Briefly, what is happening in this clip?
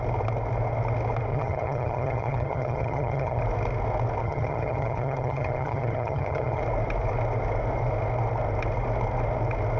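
Wind and road rumble picked up by a handlebar-mounted GoPro Hero 4 on a moving bicycle: a steady rushing noise with a low hum, with scattered knocks from bumps in the road.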